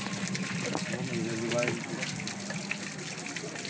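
Water running and splashing through a hand-built bamboo water pump, a steady noise with one sharp click about a second in.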